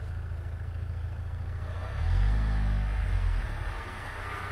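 UAZ Patriot SUV engine running low and steady, revving up about two seconds in for roughly a second before dropping back, as the vehicle pushes through deep snow.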